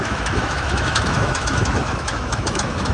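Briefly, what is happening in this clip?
Safari canter's engine running, with frequent rattles and knocks from the vehicle body as it goes over a rough track, heard from on board.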